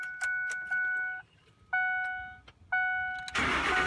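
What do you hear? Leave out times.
A dashboard warning chime dings repeatedly.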